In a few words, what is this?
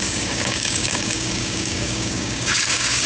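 frying food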